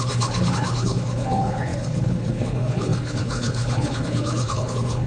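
Toothbrush scrubbing teeth with quick, repeated back-and-forth strokes.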